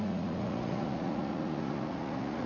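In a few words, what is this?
tub grinder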